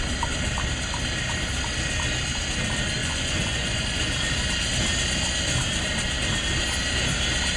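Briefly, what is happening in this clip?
John Deere small square baler running in a hayfield, its engine and plunger making a steady mechanical clatter.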